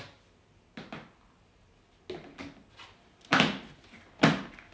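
Plastic lid being pressed down onto a plastic fermentation bucket, snapping into place around the rim in a series of about seven sharp clicks, the loudest two a little after halfway. Each snap is part of sealing the fermenter airtight.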